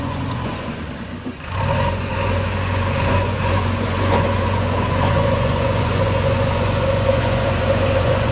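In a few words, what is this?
backhoe loader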